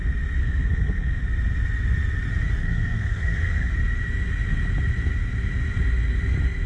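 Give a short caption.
Motorcycle engine running at low road speed, heard from on the bike over a steady low rumble.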